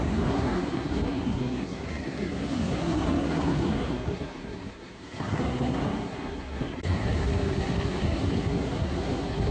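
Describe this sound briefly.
Small sea waves breaking and washing up a sandy beach.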